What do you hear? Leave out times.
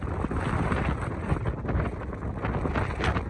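Wind buffeting the microphone: a loud, uneven rushing noise, heaviest in the low rumble.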